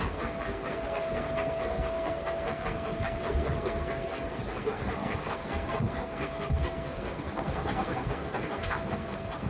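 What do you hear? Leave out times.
Dogs panting, with a steady thin tone in the background.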